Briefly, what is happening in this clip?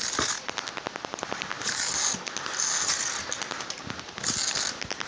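A bat crawling and fluttering its wings on a bedsheet and a sheet of paper.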